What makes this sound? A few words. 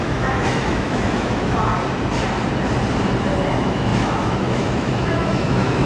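subway train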